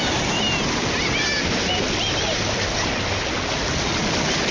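Small waves breaking and washing up a sandy shore, foaming around a wader's ankles in the shallows: a steady wash of surf.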